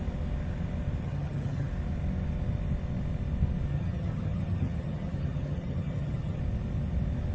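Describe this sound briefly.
Steady background noise with a faint electrical hum, unchanging throughout, with no distinct sound events.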